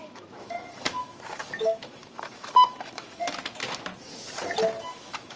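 Supermarket checkout scanners beeping: short single beeps at two or three different pitches, about one a second, with rustling and light clatter between them.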